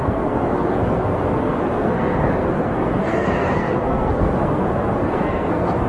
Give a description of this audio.
Early morning winter atmosphere on Karol's bridge: distant birds and blended noise. Recorded with Soundman OKM on ZoomH2n